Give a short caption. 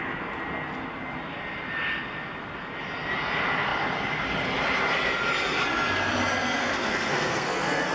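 Airbus A320 airliner's twin jet engines on final approach, growing steadily louder as it closes in.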